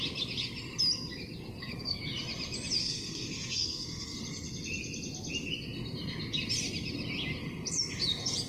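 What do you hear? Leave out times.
Outdoor animal chorus: birds chirping and singing densely.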